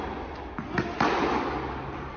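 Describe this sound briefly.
Tennis rally in a large indoor tennis hall.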